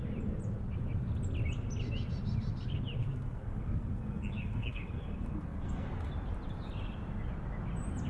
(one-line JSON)
{"title": "Alpharetta Hwy, Roswell, GA, USA - Birds & Traffic In Roswell Professional Park", "date": "2021-03-06 15:36:00", "description": "Birdsong in the middle of a small business park. I was present in this location to drop off vintage audio equipment to a repair shop, and these are the sounds that could be heard just a few shops down. Traffic sounds can be heard from the nearby Alpharetta Highway, and an HVAC fan can be heard to the right. Other sounds can be heard from the surrounding buildings. EQ was done in post to reduce rumble.\n[Tascam DR-100mkiii & Roland CS-10EM binaural earbuds w/ foam covers & fur]", "latitude": "34.05", "longitude": "-84.33", "altitude": "332", "timezone": "America/New_York"}